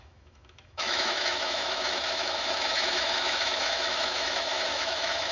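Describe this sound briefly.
Small electric food chopper running in two long pulses, chopping garlic, onion and green pepper into a seasoning paste.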